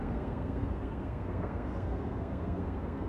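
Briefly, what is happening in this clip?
Steady low rumble of a large container ship's engine as the ship passes close by, with a constant deep hum.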